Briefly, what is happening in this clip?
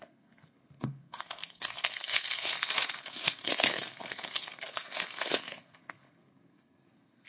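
The foil wrapper of a 2018 Bowman Draft baseball card pack being torn open and crinkled by hand.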